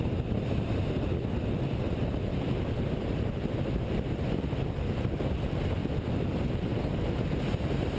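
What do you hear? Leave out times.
Car being driven hard on a race circuit: a steady engine drone under heavy wind and road rush.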